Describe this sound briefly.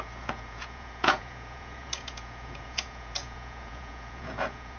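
Small Phillips screwdriver and pliers clicking and tapping against an acrylic case and its metal screws and standoffs as the screws are tightened, a dozen or so sharp clicks at uneven spacing.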